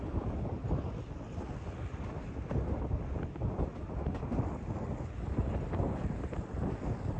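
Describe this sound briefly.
Passenger train running at speed between stations, heard from on board: a loud, steady rumble and rush of noise with many small rattles from the wheels and carriage.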